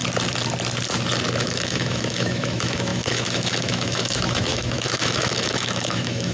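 Plastic candy bag crinkling as it is handled and pulled open, with irregular crackles throughout and one sharp snap about a second in.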